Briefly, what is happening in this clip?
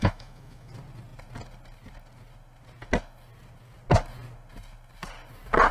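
Plastic snap-fit clips of an HP TPN-C129 laptop's bottom case clicking into place as the panel is pressed down around its edges. Scattered sharp clicks, a few faint ones early.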